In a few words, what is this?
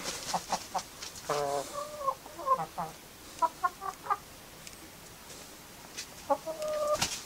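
chicken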